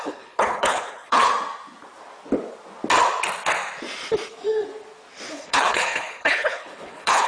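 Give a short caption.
A toy golf club striking small toy golf balls, which clatter across a hard floor and off the walls of an empty room: a dozen or so irregular sharp clicks and knocks, each with a short echo.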